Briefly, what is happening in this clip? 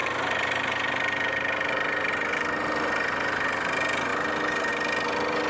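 Makita scroll saw running with a steady motor hum.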